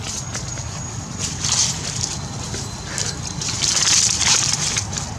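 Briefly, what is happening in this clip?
Outdoor ambience: a steady low hum with a few brief rustling bursts.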